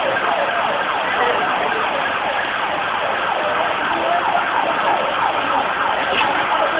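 Emergency vehicle siren sounding in a fast repeating pattern of short falling sweeps, several a second. A few brief, sharper and louder sounds come just before the end.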